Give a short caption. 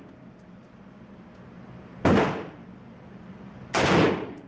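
A .308 Crusader Broadsword semi-automatic battle rifle firing about ten shots.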